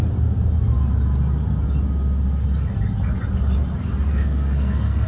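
Steady low background rumble with a faint high-pitched whine above it.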